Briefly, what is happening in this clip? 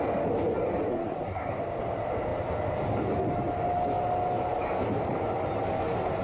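Keisei Electric Railway electric train running, heard from inside the passenger car: a steady rumble of wheels on rails under a traction-motor whine that climbs slowly in pitch.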